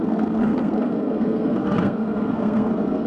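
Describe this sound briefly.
Steady, loud rolling noise of a bicycle ride, with a few sharp clicks and knocks scattered through it.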